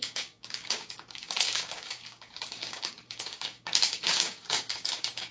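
Clear plastic cookie bag crinkling and crackling in quick, irregular rustles as it is handled and pulled open.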